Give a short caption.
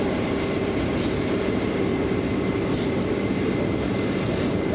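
KiHa 47 diesel railcar running: a steady engine drone over the rolling noise of wheels on rail.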